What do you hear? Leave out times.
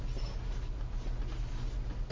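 Steady low hum with a rushing hiss: the background noise of the talk's recording, heard in a gap between phrases.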